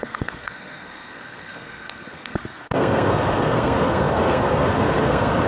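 Low background with a few sharp clicks and knocks. About halfway through it switches abruptly to the loud, steady rush of river rapids.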